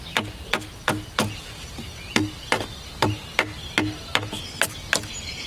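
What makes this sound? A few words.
hatchet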